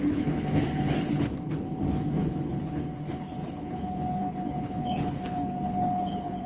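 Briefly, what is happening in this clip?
Hakone Tozan Railway 'Allegra' electric train running on the mountain line, heard from inside the front of the car: a steady rumble of wheels on rail with scattered sharp clicks and a thin, steady high tone.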